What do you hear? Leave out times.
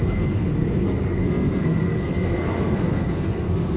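Ship-to-shore tandem container crane hoisting, heard from its trolley cabin: a steady low rumble of the machinery.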